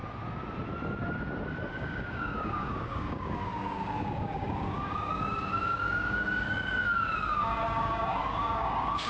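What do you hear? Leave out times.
Emergency vehicle siren sounding through city traffic.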